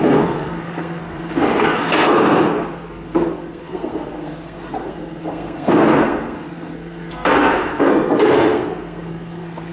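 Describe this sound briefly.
A red plastic toy wheelbarrow scraping, rattling and knocking on a hard floor as a small child pushes it and tips it up, in a series of irregular bursts with a steady low hum underneath.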